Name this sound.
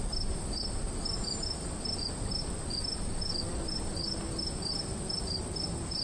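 cricket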